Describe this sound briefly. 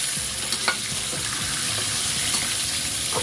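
Raw chicken pieces sizzling in hot oil in a metal karahi, a steady frying hiss. A perforated metal spoon stirs them and now and then knocks and scrapes against the pan.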